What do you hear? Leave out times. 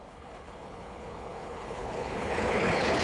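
Two coupled red SBB electric locomotives running light past at speed.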